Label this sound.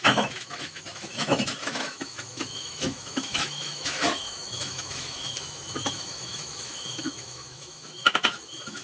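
bricks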